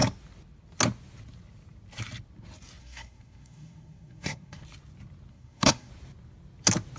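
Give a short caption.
Thick, doughy slime squeezed and kneaded by hand, giving sharp clicks and pops.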